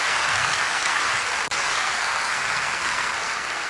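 Audience applauding steadily, tapering off near the end.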